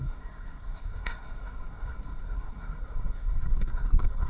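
Bicycle riding on a paved towpath: low wind and road rumble on the bike-mounted camera's microphone, with the camera mount knocking and rattling over the path. The knocks come once early on and in a loud cluster near the end.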